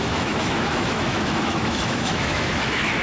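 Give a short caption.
Container freight train's wagons passing close by: a loud, steady rumble of steel wheels on the rails.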